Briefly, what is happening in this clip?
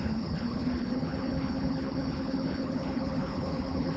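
Bench-top gear-drive planetary ball mill running.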